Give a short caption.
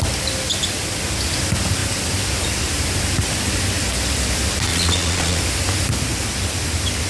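A volleyball being played back and forth.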